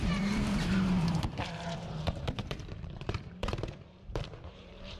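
A rally car on a gravel stage, its engine revving up and down, then a string of sharp, irregular cracks over the next few seconds.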